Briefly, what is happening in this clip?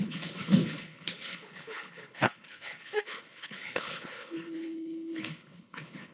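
French bulldog vocalising and breathing hard while play-wrestling with a Siamese cat, with irregular grunt-like noises and scuffling on the rug.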